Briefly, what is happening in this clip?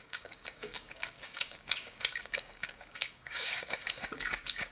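Close-miked eating sounds: a person chewing and crunching fried dal kachori with spicy ghugni, with many irregular wet clicks and a few louder crunches.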